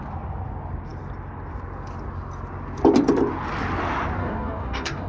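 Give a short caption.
Metal clinks, knocks and scrapes of a tie-down hook and chain being fastened at the front of a car on a steel trailer deck.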